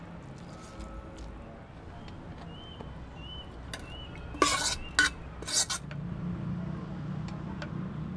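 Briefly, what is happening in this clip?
A metal utensil stirring and scraping in a metal camping pot, mixing seasoning through cooked instant noodles, in irregular bursts of scraping and clinking with single knocks against the pot.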